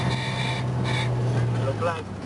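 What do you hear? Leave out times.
A car engine driven hard on a race circuit.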